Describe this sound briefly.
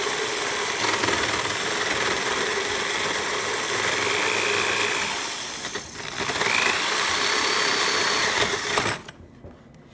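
Skil jigsaw running while cutting a notch into a piece of bamboo.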